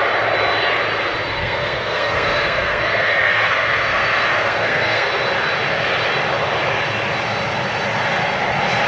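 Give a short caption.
Boeing 767 airliner's twin jet engines running at taxi power as it rolls slowly past.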